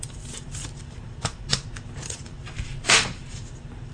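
Trading cards and a clear plastic card holder being handled: faint rustles and light ticks, with one sharp click about three seconds in.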